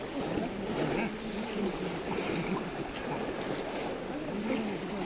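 A crowd of people wading in a shallow pond, with many voices chattering at a distance over the steady slosh and splash of water.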